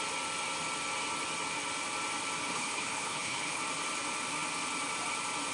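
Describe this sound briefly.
Band sawmill running steadily with a high whine of several tones.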